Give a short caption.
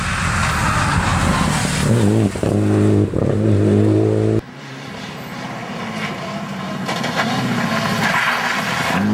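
Mitsubishi Lancer Evo VIII rally car's turbocharged four-cylinder engine revving hard through the gears, its pitch climbing and dropping with each shift. Abrupt cuts between several passes.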